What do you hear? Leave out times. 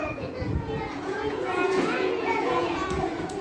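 A room of young children chattering and calling out at once, many small voices overlapping with no one voice standing out.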